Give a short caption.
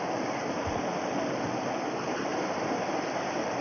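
River rapids rushing: a steady, even sound of fast white water.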